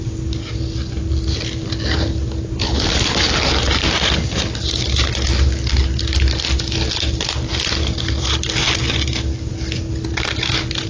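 Paper fast-food wrapper crinkling and tearing as it is handled and opened: a rustle about two and a half seconds in, then a run of sharp crinkles.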